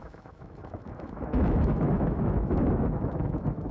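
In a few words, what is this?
rumble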